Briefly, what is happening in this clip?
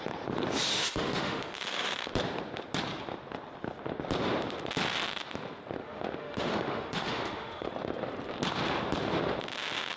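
A Dr. Pyro 16-shot consumer firework battery firing its shots one after another.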